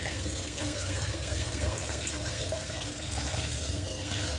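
Tap water running steadily onto a stainless-steel mesh strainer of roselle calyces and splashing into a sink, while a hand rubs and turns the calyces under the stream to rinse them.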